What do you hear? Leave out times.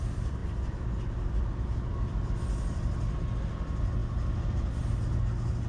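Diesel-hauled double-stack intermodal freight train approaching and rumbling past.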